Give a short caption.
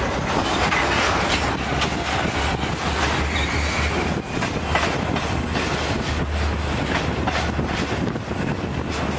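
Empty centerbeam flatcars of a CN freight train rolling past at steady speed.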